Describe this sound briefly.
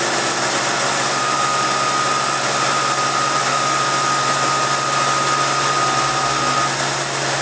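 CNC milling machine cutting a billet snowmobile clutch helix with an end mill: steady machine running noise with a high, even cutting whine.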